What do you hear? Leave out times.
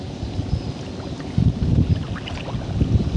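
Wind rumbling on the microphone, with scattered knocks from a wooden country boat as a man climbs aboard and shifts his weight.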